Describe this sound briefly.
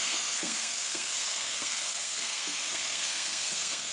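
Squash pieces frying in hot oil in a non-stick pan: a loud, steady sizzle, with a wooden spatula scraping and tapping the pan as it stirs.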